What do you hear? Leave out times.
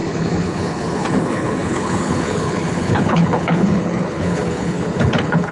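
JCB 3DX backhoe loader's diesel engine running under load, with a shifting whine as the backhoe arm and bucket swing.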